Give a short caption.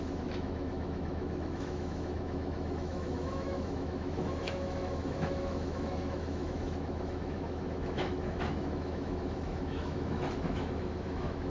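Meitetsu electric train running along the line, heard from inside the front car. A steady running and motor hum.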